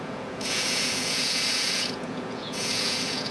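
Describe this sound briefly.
Soldering iron sizzling on a small brass part.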